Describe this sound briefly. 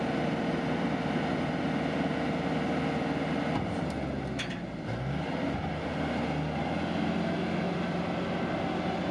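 AUSA site dumper's diesel engine running steadily while its hydraulic skip is tipped.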